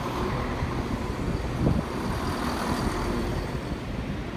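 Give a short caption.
A Class 170 Turbostar diesel multiple unit moving slowly past close by along the platform, its underfloor diesel engines and wheels running with a steady rumble.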